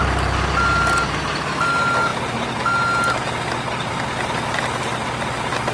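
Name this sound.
truck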